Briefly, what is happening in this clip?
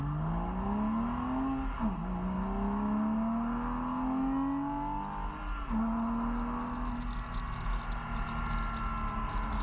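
Porsche Cayman S flat-six engine heard from inside the cabin, accelerating hard through the gears.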